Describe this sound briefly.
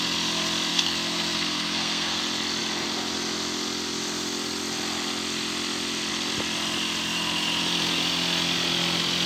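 LG Smart Inverter heat pump outdoor unit running.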